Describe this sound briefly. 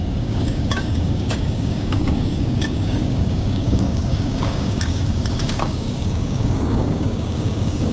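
Eggs and diced vegetables sizzling on a flat-top griddle, with occasional clicks and scrapes of a metal spatula, over a steady low kitchen hum.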